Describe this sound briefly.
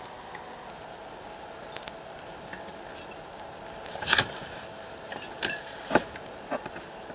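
Small steel tension wrenches from a lockpick set being set down and handled on a table: a scattering of light metallic clicks and taps.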